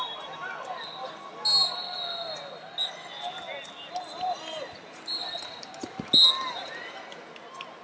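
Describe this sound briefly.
Busy wrestling-arena ambience: overlapping shouts and chatter of coaches and spectators.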